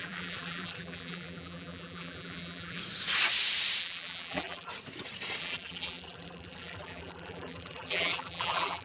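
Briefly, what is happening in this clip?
Well pressure tank being emptied.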